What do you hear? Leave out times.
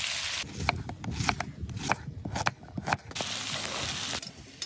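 Meat sizzling loudly as it fries in a hot pan over a campfire.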